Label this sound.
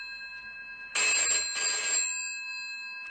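telephone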